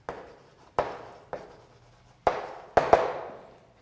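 Chalk on a blackboard as a word is written: a series of sharp chalk knocks and short scrapes, each trailing off, about six in all, the loudest ones near the end.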